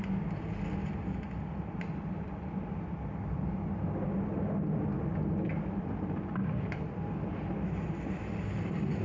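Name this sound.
oil pouring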